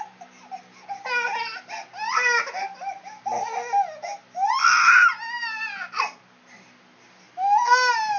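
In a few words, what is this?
baby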